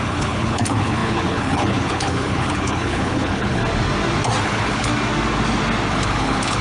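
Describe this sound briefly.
A few light metallic clicks and knocks from hand work at a car's rear differential cover.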